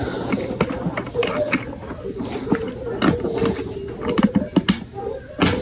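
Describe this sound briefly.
Irregular light clicks and taps of small LEGO plastic pieces being handled.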